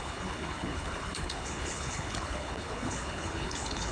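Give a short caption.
European robin singing faintly in short, high, warbling phrases separated by pauses, with a few sharp clicks in between.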